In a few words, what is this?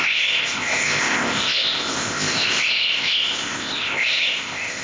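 backing track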